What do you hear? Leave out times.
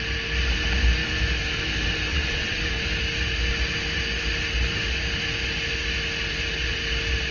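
Suzuki GSX-R750's inline-four engine running at a steady cruise, its pitch drifting slowly up and down, with wind buffeting the helmet-mounted microphone.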